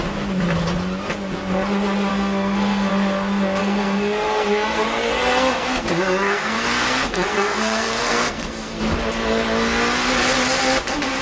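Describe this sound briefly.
Racing car engine heard from inside the cockpit at high revs, its pitch climbing through each gear and dropping sharply at the shifts and under braking, over and over through the run, with a few short sharp cracks.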